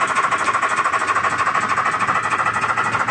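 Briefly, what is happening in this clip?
Sound decoder in a model Sentinel steam shunter playing a fast, steady exhaust beat through the model's small speaker as the locomotive runs.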